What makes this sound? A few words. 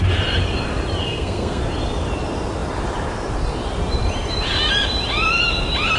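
woodpecker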